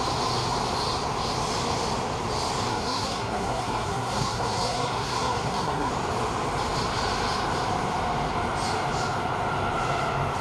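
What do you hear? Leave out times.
Kawasaki Nippon Sharyo C751B metro train running between stations, heard from inside the car: a steady whine from the traction motors over the rumble of the wheels on the track.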